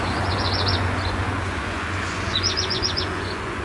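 Steady road traffic noise, with a small bird singing twice: two short phrases of quickly repeated high notes, about half a second in and again after two and a half seconds.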